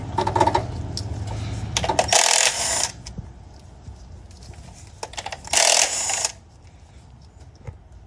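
Cordless impact driver backing out 10 mm bolts on a Honda D17 engine's coil-pack cover, running in two short bursts about three seconds apart, followed by a few light clicks of bolts and tool being handled.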